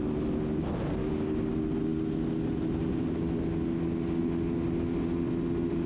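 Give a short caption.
Yamaha WR450F's single-cylinder four-stroke engine accelerating hard through the gears.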